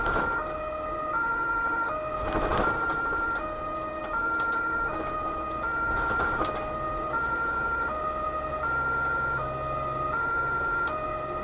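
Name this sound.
siren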